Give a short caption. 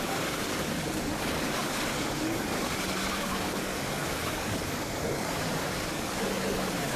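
Small sea waves washing gently onto the beach.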